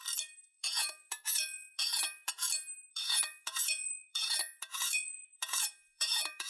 Sound effects > Objects / House appliances
A recording of a kitchen knife being scraped across a sharpener with various speeds and force.